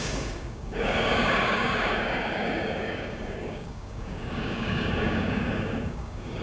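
A woman's slow, audible yoga breathing: four long breaths in and out, each lasting one to three seconds, with brief pauses between them.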